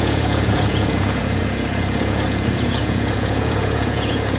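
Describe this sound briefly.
High-mileage Toyota Corolla four-cylinder engine started.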